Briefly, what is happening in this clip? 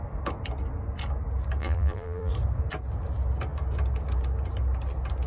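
Sharp, irregular clicks and ticks of a hand screwdriver's T15 bit turning small Torx screws out of the plastic radiator-support cover, over a steady low rumble.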